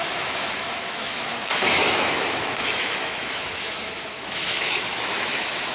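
Ice hockey play on the rink: skate blades scraping and hissing on the ice over a steady arena din. A sudden loud hit about one and a half seconds in, followed by about a second of harsh scraping, and another swell of scraping a little after the middle.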